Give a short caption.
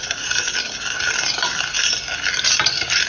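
Wooden spoon stirring sugar into water in a stainless steel pot: a soft gritty swishing of sugar grains not yet dissolved, with a couple of light knocks of the spoon against the pot.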